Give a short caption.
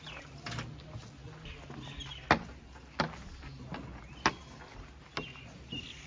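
Cloth being rubbed over the glass of a backhoe's cab, with several sharp knocks and taps against the glass and cab frame. A low steady hum and faint animal calls sit behind it.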